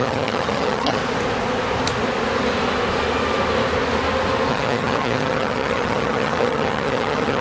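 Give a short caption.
Many honeybees buzzing in a steady drone over an opened hive, agitated and defensive from the inspection. A few light clicks come from the wooden frames being handled.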